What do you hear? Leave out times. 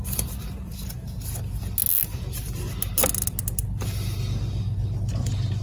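A nylon zip tie being pulled tight through its head in a few short ratcheting zips.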